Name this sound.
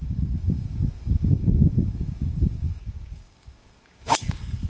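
golf club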